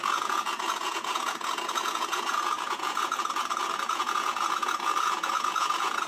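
Electric foot spa's built-in motor running, a steady buzzing rattle.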